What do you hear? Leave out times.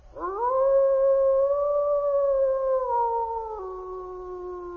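A wolf howl.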